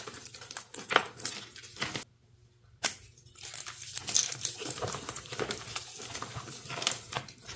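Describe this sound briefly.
Dyed gym chalk reforms being crushed by hand: dense, irregular crunching and crackling as the pressed chalk breaks into crumbles and powder, stopping briefly a few times.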